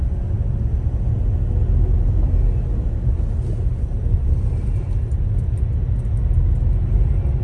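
Steady low rumble of a car's engine and tyres heard from inside its cabin while it rolls slowly in traffic.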